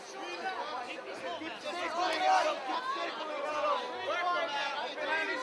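A crowd of fight spectators shouting and talking over one another, many voices overlapping without a break.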